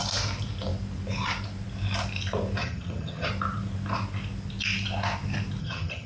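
Close-up mouth sounds of someone eating soft, ripe mango: wet chewing, smacking and sucking in short, irregular clicks, faint overall, over a steady low hum.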